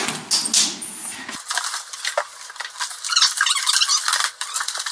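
Plastic packaging and cardboard rustling, with small clicks and knocks, as items are handled and taken out of a box. There is one sharp click less than a second in.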